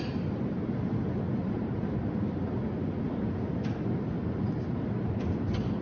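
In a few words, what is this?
altar vessels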